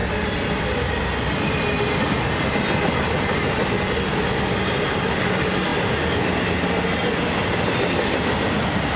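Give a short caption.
Norfolk Southern freight train led by GE C44-9W (Dash 9) diesel locomotives, approaching at speed.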